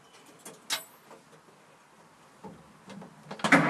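A few light clicks in the quiet cab, then near the end the 1928 Graham Brothers truck's engine suddenly starts and keeps running.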